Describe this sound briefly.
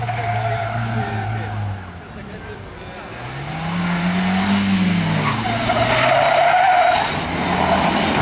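Skoda Octavia estate driven hard around a tight course, its engine revving up and falling back over and over as it accelerates and brakes between corners. Its tyres squeal several times in the corners.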